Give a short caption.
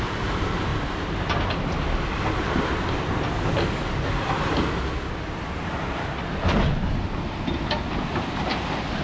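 Aluminium catamaran sailing at about nine knots in strong wind: a steady rush of wind and water with a deep rumble and scattered knocks.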